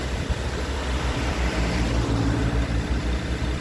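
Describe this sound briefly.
Bobcat T66 compact track loader's diesel engine running steadily, with a constant hum, as the machine lowers a heavy oak log onto a trailer.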